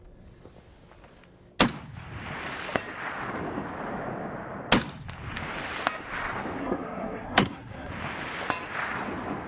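Three single shots from a SIG-Sauer 716i Tread semi-automatic rifle in 7.62x51mm (.308 Win), about three seconds apart, each trailing off in a short echo. About a second after each shot comes a faint, short ping, typical of the bullet striking a distant steel target.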